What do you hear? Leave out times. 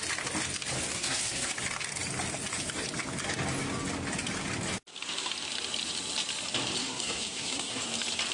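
Industrial shredder crunching through material, a dense, loud crackling clatter.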